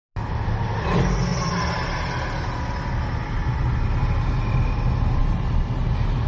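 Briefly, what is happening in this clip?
A line of diesel semi trucks rolling slowly past.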